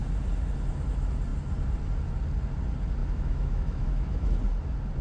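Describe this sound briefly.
1976 Chevrolet Camaro LT driving at a steady speed, heard from inside the cabin: a steady low engine and road drone, with three brief knocks during the drive. The car runs smoothly with no odd noises.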